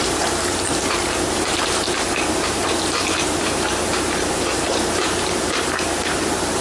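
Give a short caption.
A person chewing a mouthful of noodles with steak and greens close to the microphone, with wet mouth clicks and smacks scattered throughout and a faint steady hum underneath.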